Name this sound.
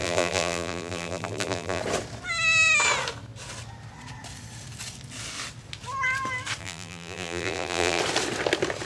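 cat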